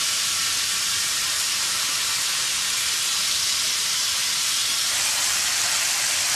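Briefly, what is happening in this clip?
Marinated bulgogi beef sizzling loudly in a hot pan.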